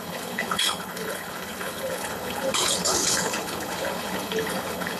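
Stainless steel skimmer clinking and scraping against a steel pot as boiled broccoli is scooped out, with a sharp clink about a second in and more around three seconds in. Under it, the steady low sizzle of chicken frying in a wok.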